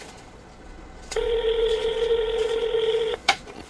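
Telephone ringback tone: one steady two-second ring starting about one and a half seconds in, the call ringing out without being answered. A sharp click follows shortly after the ring.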